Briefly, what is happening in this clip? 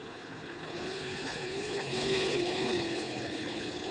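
Dirt late model race cars' V8 engines running hard around a dirt oval, the engine pitch rising and falling as they go through the turns.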